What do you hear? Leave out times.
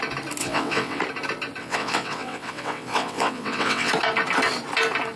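Scissors cutting open a stiff plastic clamshell blister pack: irregular sharp snips, clicks and crackles of the hard plastic.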